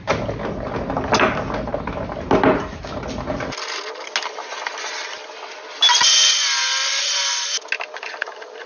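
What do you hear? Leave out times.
Woodworking shop sounds: wood pieces handled and knocked.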